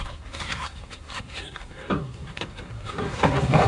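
Irregular light metal clicks and taps as a bolt-on latch is fitted to the cast iron draft door of a maple syrup evaporator.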